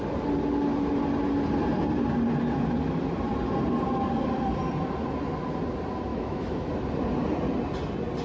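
Mumbai suburban EMU local train running along the platform: a steady rumble of wheels on rail with a humming motor whine, and a few sharp clicks near the end.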